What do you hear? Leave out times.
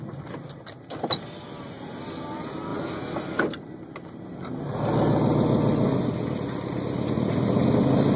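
1999 Chevy Silverado 1500 Z71 pickup engine running quietly with a couple of clicks.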